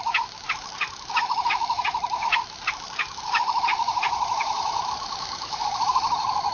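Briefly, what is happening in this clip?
Male frigatebirds giving their courtship display call with their red throat pouches inflated.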